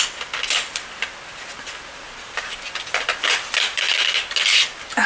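Small clicks and rustles of a cosmetic pencil and its packaging being handled and opened, a few separate clicks at first and then a quicker cluster of them; a brief hummed voice sound near the end.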